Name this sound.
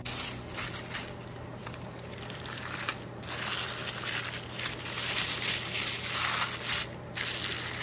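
plastic wrap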